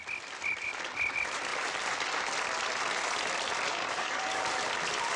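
Audience applauding, the clapping swelling steadily louder, with a few short high-pitched notes in the first second and a half. The karaoke backing track starts right at the end.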